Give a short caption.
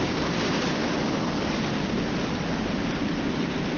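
Steady rush of ocean surf breaking on the beach, with wind on the microphone.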